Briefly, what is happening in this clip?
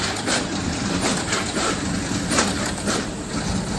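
Juki RS-1R pick-and-place machine running, its placement head at work with a rapid, irregular clicking and clatter over a steady low hum.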